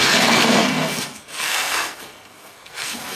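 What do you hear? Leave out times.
A firefighter crawling in turnout gear and an SCBA: a series of rasping, hissing bursts from the gear rubbing and scraping on a wooden floor and from breaths drawn through the mask's air regulator.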